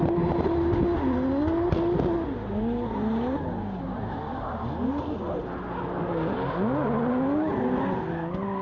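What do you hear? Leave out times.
Two drift cars battling in tandem, engines revving up and down over and over as the drivers work the throttle, with tyres screeching as they slide sideways.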